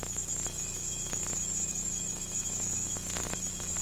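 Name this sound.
tape hiss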